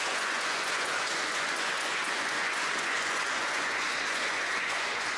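Audience applauding steadily; the clapping dies away near the end.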